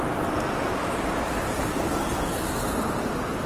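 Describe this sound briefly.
Steady city traffic on rain-wet streets, with several cars passing one after another and the sound swelling as each goes by.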